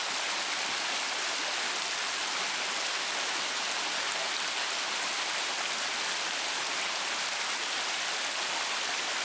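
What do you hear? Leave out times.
A fast mountain stream rushing and splashing over rocks in a steady, even rush of water.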